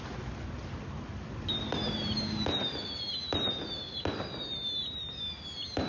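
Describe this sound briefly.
Fireworks going off.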